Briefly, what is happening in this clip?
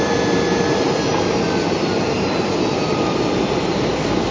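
Boeing 737 jet engines heard from inside the passenger cabin: a steady hum with several steady tones.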